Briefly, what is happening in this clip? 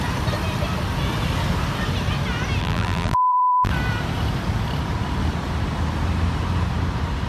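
Street traffic at a busy intersection: a steady low rumble of passing cars and scooters, with faint voices.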